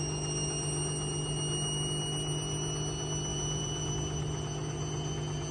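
Hoover Vision HD front-loading washing machine running mid-cycle: a steady motor hum with a thin high-pitched whine that slowly rises in pitch.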